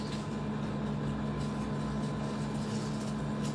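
Metal lathe running under cut, its tool turning a metal part and peeling off a curling chip: a steady motor hum and whine with a scratchy hiss from the cut that swells briefly about halfway through and again near the end.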